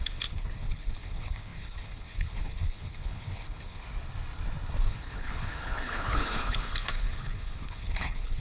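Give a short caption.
Riding sounds from a bicycle in motion: a steady low rumble of wind on the microphone, with scattered sharp rattling clicks.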